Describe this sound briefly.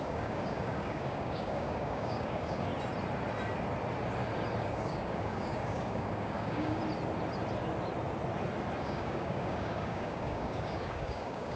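Small birds chirping in short, high notes, scattered all through, over a steady low outdoor rumble.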